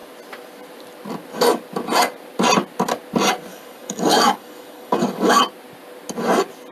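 Hand file rasping over the edge of a small silver sheet piece braced on a wooden bench pin: about nine short strokes, irregularly spaced, starting about a second in.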